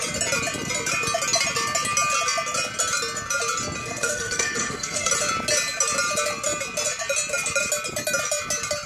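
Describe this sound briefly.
Many cowbells on a herd of cows ringing together as the cows walk, a continuous jangle of several bell pitches at once.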